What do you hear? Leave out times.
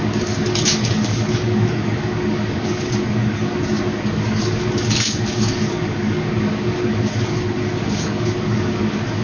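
A frying pan of sardine broth simmering on a gas stove under a steady low hum. A few short, sharp crackles come as dry udong noodles are dropped in by hand.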